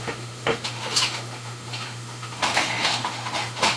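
Small plastic snaps clicking and clattering as they are handled, in a string of sharp irregular clicks, with a cluster about a second in and another near the end.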